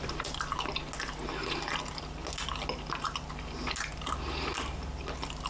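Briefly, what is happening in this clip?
Someone chewing a bite of Snickers Crunchy Peanut Butter bar close to the microphone, with irregular crunches from the chocolate-coated crunchy peanut butter and peanut filling.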